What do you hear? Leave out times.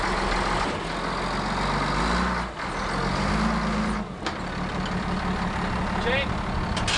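Large wheel loader's diesel engine running under load as it pushes on a stuck excavator's arm.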